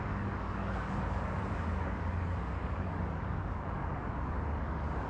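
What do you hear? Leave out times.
Steady city road traffic: cars running along a multi-lane road, with a constant low rumble under it.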